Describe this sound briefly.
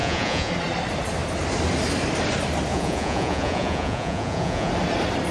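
Freight train rolling past at close range, its autorack and intermodal cars passing in a loud, continuous rumble of steel wheels on rail.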